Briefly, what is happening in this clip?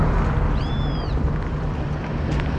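Street traffic.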